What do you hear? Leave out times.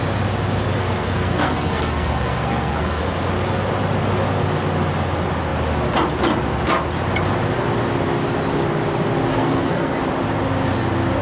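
Heavy diesel construction machinery and tractor engines running steadily, their tones shifting as they work.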